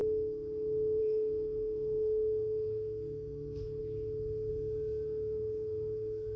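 Frosted quartz crystal singing bowls ringing with sustained, pure tones: two steady pitches held together, swelling gently, with the lower one growing stronger near the end.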